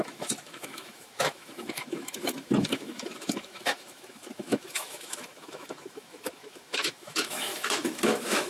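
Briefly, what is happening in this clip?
Screws being backed out of a Bakelite radio cabinet with a hand screwdriver: an irregular, scratchy rasping from the turning driver, broken by several sharp clicks and knocks as screws and the cabinet are handled.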